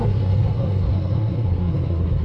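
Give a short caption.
Indian Scout Bobber Twenty's V-twin engine pulling under acceleration.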